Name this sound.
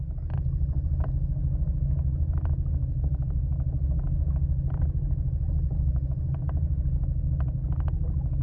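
outboard motor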